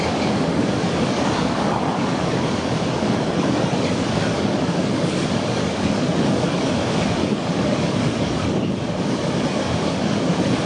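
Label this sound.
freight train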